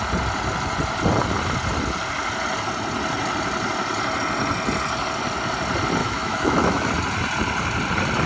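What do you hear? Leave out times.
Truck engine idling steadily, with a few brief knocks.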